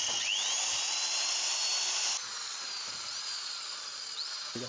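Electric hand drill running a 5 mm bit into a broken 6 mm steel bolt stuck in a motorcycle engine's aluminium casting, drilling the bolt out. It makes a steady high whine, which drops slightly in level about halfway through.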